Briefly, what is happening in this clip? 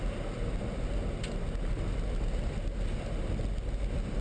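A 2006 Ford F-150 driving along an unpaved road, heard from inside the cab: a steady rumble of engine and tyre noise.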